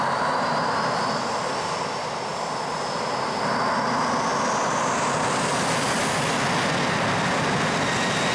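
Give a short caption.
Boeing 737-700's twin CFM56-7B turbofan engines spooling up for takeoff: a loud steady roar under a whine that climbs in pitch.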